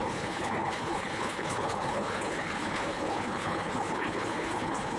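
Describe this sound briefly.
Aquarium water circulation: water splashing and trickling steadily, over a low steady hum.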